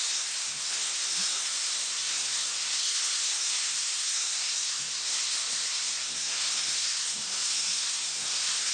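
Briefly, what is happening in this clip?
Steam locomotive No. 6990 Witherslack Hall, a GWR Modified Hall 4-6-0, hissing steadily as steam blows from its open cylinder drain cocks while it moves slowly.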